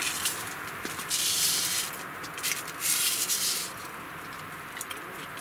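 Food sizzling and crackling in a hot cast-iron skillet while chopsticks stir and lift the pieces. The hiss swells twice, about a second in and again about three seconds in.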